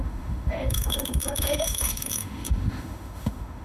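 Glass marble rattling and clinking inside the neck of a Ramune-style marble soda bottle as it is shaken and tipped: a quick run of clicks about a second in, then a couple of single clicks. The marble is trapped in the bottle's neck and will not come out.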